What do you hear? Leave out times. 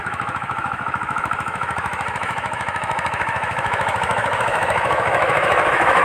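Two-wheel walking tractor (power tiller) with a single-cylinder diesel engine running steadily under load as it drags a levelling ladder across a ploughed field.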